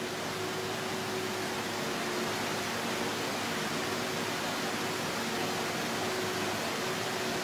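Walking excavator's engine running steadily: an even, unchanging noise with a constant hum underneath.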